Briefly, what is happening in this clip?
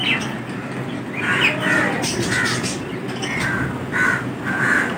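A flock of budgerigars chattering: many short, irregular chirps and squawks overlapping, with occasional wing flutters as birds flit about the cage.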